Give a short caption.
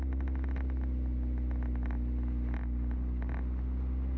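Car engine running steadily under way on a snow-covered road, heard from inside the car.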